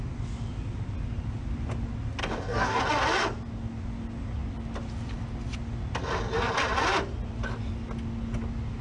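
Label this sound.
starter motor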